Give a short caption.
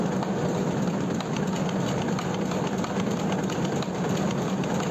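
Web-fed newspaper printing press running at speed, the paper web feeding through its folder rollers. It makes a loud, steady running noise with a low hum and a fast, fine clatter.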